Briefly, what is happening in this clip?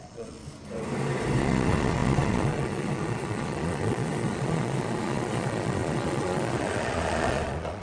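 Indistinct voices over a steady low hum.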